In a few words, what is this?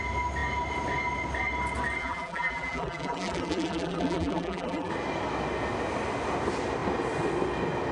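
passenger train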